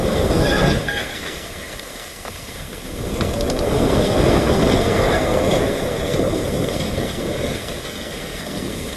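Mountain bike tyres rolling through snow on a descent: a rough rushing noise that swells in the first second and again in the middle, then eases off, with a few faint clicks.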